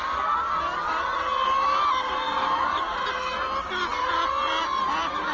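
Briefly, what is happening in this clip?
A large flock of hens clucking and calling all at once, a steady chorus of many overlapping voices.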